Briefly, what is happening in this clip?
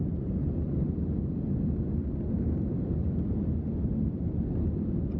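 Steady cabin noise inside an Airbus A320-214 in flight, heard from a window seat over the wing: an even, deep rumble of its CFM56 engines and the airflow past the fuselage, with no change in level.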